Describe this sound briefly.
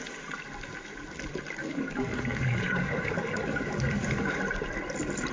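Underwater scuba breathing: regulator exhaust bubbles gurgling and rushing, swelling and easing with the breaths.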